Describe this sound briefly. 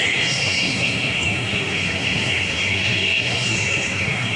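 Water of a shallow stream flowing steadily.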